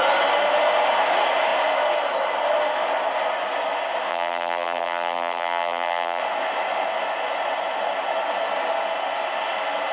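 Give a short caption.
Electric air pump running steadily as it inflates a large vinyl beach ball.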